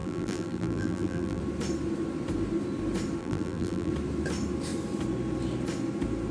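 A steady low mechanical rumble with a few faint whining tones runs throughout. Several light metallic clicks come from the spoke dart's barb being hooked and worked against the braided cord loop.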